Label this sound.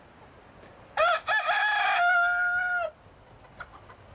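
rooster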